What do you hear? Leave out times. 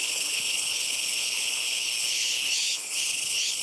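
A loud chorus of Kuroiwa tsukutsuku cicadas (Meimuna kuroiwae) singing.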